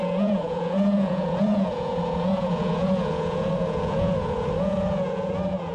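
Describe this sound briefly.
A 5-inch FPV freestyle drone's motors and propellers whining, the pitch swinging up and down quickly and repeatedly with the throttle.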